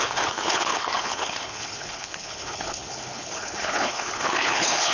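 Steady cooking hiss from water at a rolling boil in a saucepan and vegetables sizzling in a pan beside it. About four seconds in, a louder rustle as the plastic noodle packet is tipped and the noodle block drops into the boiling water.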